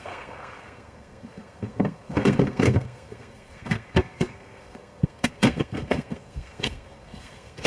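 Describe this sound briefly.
Plastic drum lid being set on and its metal lever-lock clamp ring fitted and closed: a series of knocks and clicks.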